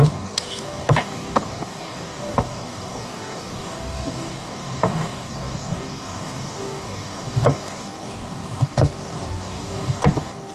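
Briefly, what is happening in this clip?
A cleaver chopping red onions on a plastic cutting board.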